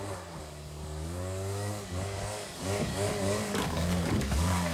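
Saturn Vue SUV's engine revving hard as it accelerates toward a dirt tire jump, then labouring unevenly as it climbs onto the mound, with a sharp knock about four seconds in as the car strikes the dirt.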